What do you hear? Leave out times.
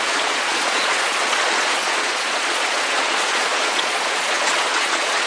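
Shallow stream running fast over stones and gravel, a steady, even rushing and babbling of water.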